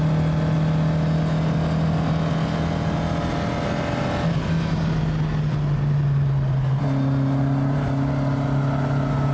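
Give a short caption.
Ford Escort Mk2 RS2000's four-cylinder engine pulling hard, heard from inside the cabin.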